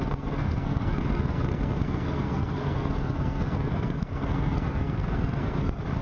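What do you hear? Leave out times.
Wind buffeting the microphone over the steady drone of a Yamaha Aerox scooter's engine at cruising speed.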